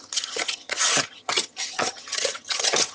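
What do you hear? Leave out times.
Plastic wrapping on trading card boxes and packs crinkling and tearing as gloved hands open them, in a run of sharp, irregular crackles and rustles.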